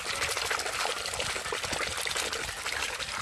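Muddy water splashing and sloshing in a plastic basin as a hand swishes and scrubs a plastic toy airplane under the surface: a steady run of small, quick splashes.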